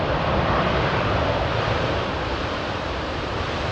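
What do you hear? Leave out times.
Airliner's engines passing at the airport.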